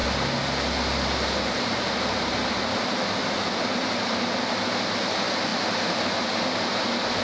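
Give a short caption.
Steady rushing roar of a fighter jet in flight heard from inside the cockpit.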